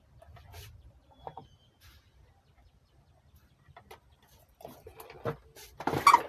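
Scattered light clicks and short rustles of multimeter test leads and wires being handled, with the loudest rustle about five and a half seconds in.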